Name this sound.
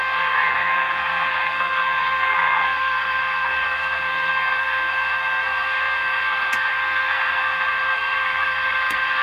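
radio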